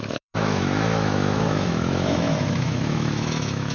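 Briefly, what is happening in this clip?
Trail motorcycle engines revving up and down, their pitch rising and falling again and again.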